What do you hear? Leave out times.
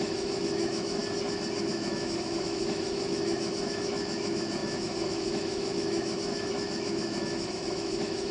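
Distant steam train running: SŽ 33-037, a German class 52 2-10-0 steam locomotive, working a train of passenger coaches.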